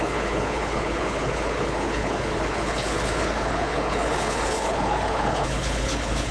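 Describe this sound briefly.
Steady loud machinery noise with a strong low hum, the constant din of foundry equipment.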